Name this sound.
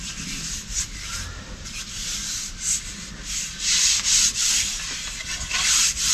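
hand rubbing wood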